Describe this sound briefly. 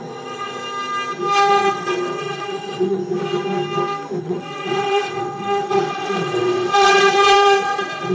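CNC router spindle whining at a steady pitch while its bit routes a groove in a wooden board, with lower motor tones shifting in pitch as the machine moves.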